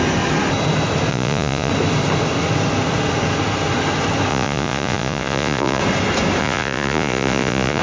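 Steady background hum and rush of air inside the cockpit of a parked Airbus A321. There is a faint click about five and a half seconds in, and a short louder rush near the end that cuts off abruptly.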